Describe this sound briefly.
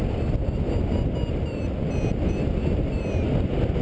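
Wind rushing over the microphone of a camera flying with a paraglider, a steady loud rumble. Through it comes the faint, rapid beeping of a variometer, its short tones stepping up and down in pitch, which signals that the glider is climbing.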